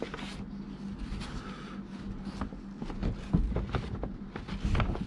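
Folded paper instruction leaflet being unfolded and flattened by hand, crackling and rustling in a string of short crinkles.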